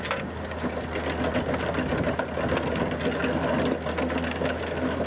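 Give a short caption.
Rock saw on a Huddig 1260 backhoe loader, its diesel engine running steadily with the toothed saw wheel spinning.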